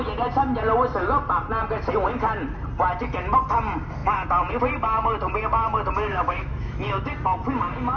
Speech > Solo speech
Chân Trọng Mời Đến Khu Dân Cư An Châu 20:30 Giờ
Man drive motorcycle and advertize event in An Châu. Record use iPhone 7 Plus smart phone. 2025 12.29 16:58
voice, advertize, man